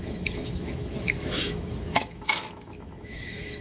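Wind rumbling on the microphone, with a short hiss about one and a half seconds in and two sharp clicks a moment apart near the middle.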